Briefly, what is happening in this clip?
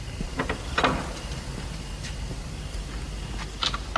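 Near-quiet room tone with a handful of soft footsteps and scuffs.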